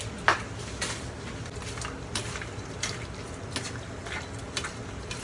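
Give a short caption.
Hands mixing cubes of raw pork with a beaten-in egg in a stainless steel bowl.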